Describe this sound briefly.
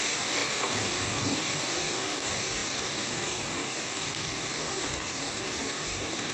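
Grated potato, onions and peanuts frying in oil in a metal kadai on a lowered flame: a steady sizzle that slowly dies down, with a spatula stirring through it and a few light taps against the pan.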